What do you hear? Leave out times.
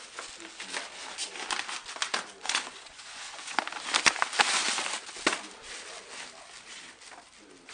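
Scottish Terrier ripping and crumpling tissue paper out of a foil gift bag.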